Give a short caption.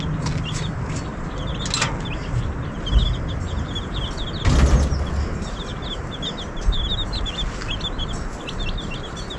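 Chicks peeping.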